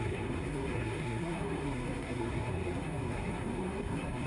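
Harley-Davidson Sportster's V-twin engine running at a steady cruising speed, with wind rushing over the bike-mounted microphone.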